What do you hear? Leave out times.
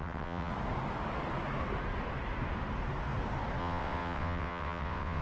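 Steady low rumble and hiss of a moving vehicle heard from on board, with a soft wash of outdoor background noise that swells a little now and then.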